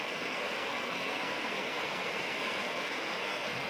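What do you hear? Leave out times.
River rapids rushing over and around boulders: a steady, unbroken rush of white water.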